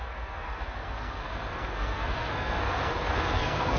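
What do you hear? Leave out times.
A Z 20500 Transilien double-deck electric multiple unit approaching and passing close by at speed.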